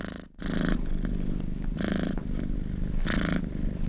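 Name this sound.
cat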